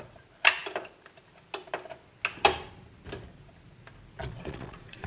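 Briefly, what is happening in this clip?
Irregular sharp clicks and light knocks of a graphics card's metal bracket and plastic parts being worked into a PC case's expansion slot, a few of them louder than the rest.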